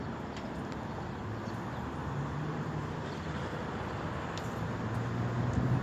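Road traffic: a steady wash of passing cars with a low engine hum that grows louder near the end as a vehicle comes closer, and a few light clicks.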